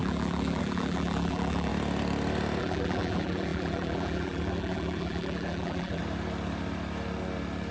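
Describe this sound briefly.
Honda UM2460 walk-behind rotary mower running steadily under load as it cuts grass.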